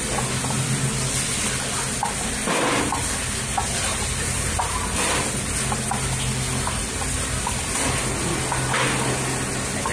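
A hand squeezing and tossing sliced green fruit with seasoning salt in a ceramic bowl: wet, crunchy rustling with small clicks. There are louder brief scrunches about two and a half, five, seven and a half and eight and a half seconds in.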